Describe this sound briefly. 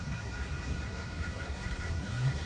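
A double-stack intermodal container train rolls steadily past, its well cars rumbling over the rails, with a few steady high-pitched tones ringing over the rumble.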